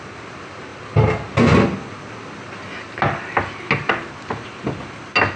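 Wooden spoon stirring chicken pieces in a stainless steel frying pan: two scraping strokes a little over half a second in, then a string of short sharp knocks as the spoon hits the pan.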